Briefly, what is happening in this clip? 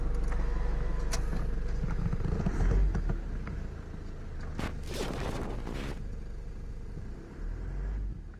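Car being driven, heard from inside the cabin.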